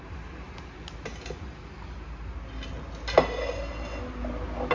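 Large heavy-bodied Japanese ceramic plate being handled: a few light clicks, then a sharp clink about three and a half seconds in with a short ring after it, and another small clink near the end.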